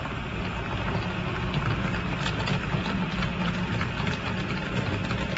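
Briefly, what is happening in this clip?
O-scale model train running on the layout: a steady low motor hum with light, irregular clicking of wheels over the track.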